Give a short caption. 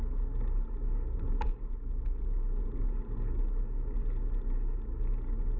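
Steady low rumble of wind and road noise on the microphone of a camera riding on a moving bicycle.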